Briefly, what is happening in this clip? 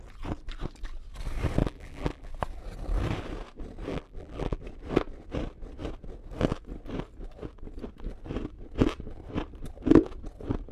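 Shaved ice being bitten and chewed: a continuous run of crisp, crackly crunches, with a few louder bites.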